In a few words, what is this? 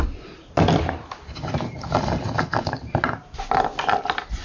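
rooster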